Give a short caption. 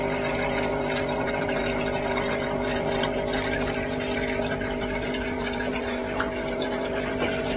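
Aquarium filter running steadily: a constant motor hum with water trickling into the tank.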